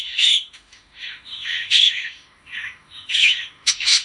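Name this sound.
budgie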